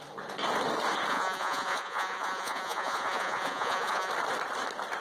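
Audience applauding, a dense patter of hand clapping that starts about half a second in.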